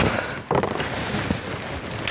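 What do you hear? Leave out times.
A few light knocks and clatters as a plastic case is set down on a plastic table and a man settles into a plastic chair.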